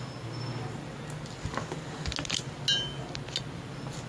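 Small hard embroidery beads and sequins clinking as they are handled in a dish: a quick cluster of sharp clicks a little past halfway, then a short ringing clink and one last tick.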